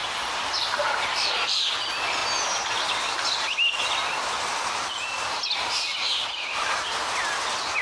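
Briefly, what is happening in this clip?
Several birds chirping in short, repeated calls, many of them quick falling notes, over a steady background hiss.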